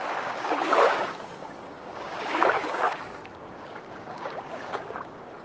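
Rushing water, like waves washing in, swelling and fading roughly every two seconds.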